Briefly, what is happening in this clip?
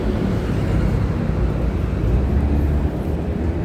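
Metro train running: a steady low rumble with faint whining tones above it.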